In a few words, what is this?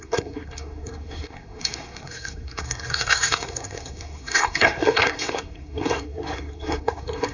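chewing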